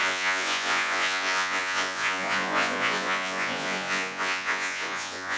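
Applause from a seated group: dense, steady hand clapping that thins a little toward the end.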